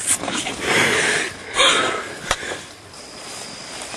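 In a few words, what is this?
rustling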